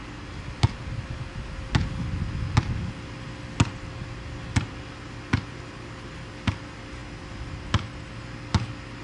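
Basketball bouncing on pavement about ten times, roughly once a second, each bounce a sharp single smack.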